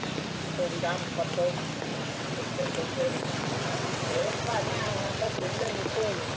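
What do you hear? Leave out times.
Rain dripping on tree leaves: a steady patter with scattered sharp drop ticks, under faint distant voices.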